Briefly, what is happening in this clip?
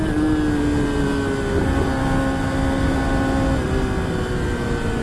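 Kawasaki ZX-10R's inline-four engine and exhaust under way.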